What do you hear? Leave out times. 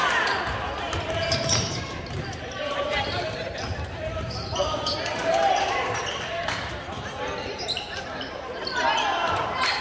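Basketball dribbled on a hardwood gym floor, with players' and spectators' voices echoing around the gym.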